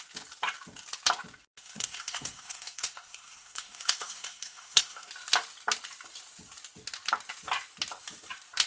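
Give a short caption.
Peeled garlic cloves frying lightly in a little oil in a metal pan, with a soft sizzle under them. A wooden spatula stirs them constantly, scraping and tapping against the pan in quick, irregular strokes.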